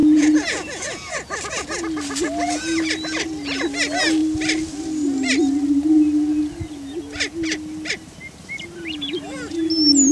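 Male greater prairie chickens booming on a lek: low, drawn-out moaning calls, one after another with brief breaks. Short, sharp cackling calls come over them, thickest in the first half and again about seven and a half seconds in.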